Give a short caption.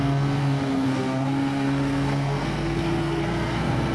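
Claas Jaguar self-propelled forage harvester chopping grass and blowing it into a trailer, running together with a Fendt tractor pulling the trailer alongside: a steady, loud, deep engine drone with several held tones over a machine rush.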